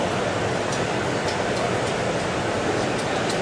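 Steady rushing noise of a gas-fired glory hole (reheating furnace) burning while a glass piece on a blowpipe is reheated in it, with a few faint ticks.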